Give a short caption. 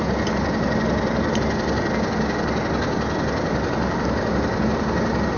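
Pair of Class 37 diesel locomotives with English Electric V12 engines running steadily at idle, with a thin, steady high whine over the engine noise.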